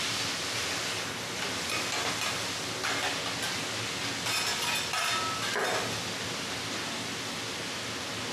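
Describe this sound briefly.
Scallops and vegetables sizzling on a hot flat steel griddle.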